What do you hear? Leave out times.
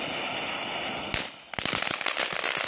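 Ground fountain firework spraying sparks with a steady hiss.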